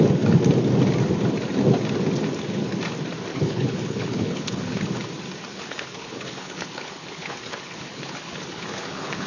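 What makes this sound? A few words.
thunderstorm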